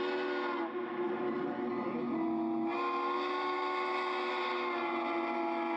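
Steam locomotive whistle blowing one long blast, a chord of several notes held steady, growing fuller about two and a half seconds in.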